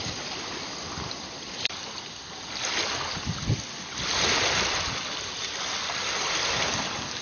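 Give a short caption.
Wind buffeting the microphone in gusts, with low thumps, over a steady wash of lapping waves.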